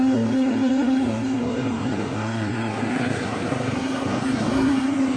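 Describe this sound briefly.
Several petrol leaf blowers running steadily, their engines droning together at slightly different pitches that shift a little as the workers move.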